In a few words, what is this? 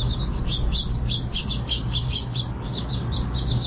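house finch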